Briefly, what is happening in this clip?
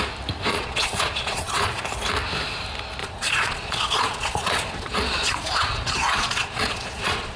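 Hard, powdery chunks of freezer frost being bitten and chewed.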